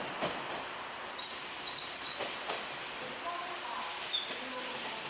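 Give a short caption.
A three-car KiHa 40-series diesel railcar train pulling out past the platform.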